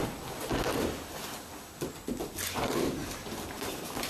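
Thuds of bodies hitting a padded martial-arts mat as partners are thrown: two loud impacts about a second and two and a half seconds in, with lighter thumps near the end.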